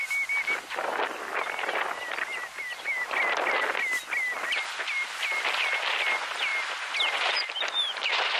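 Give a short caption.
Seabirds calling.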